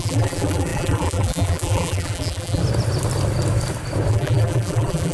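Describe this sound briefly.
Wood logs burning in a fireplace: irregular sharp crackles and pops over a steady low rumble of the flames.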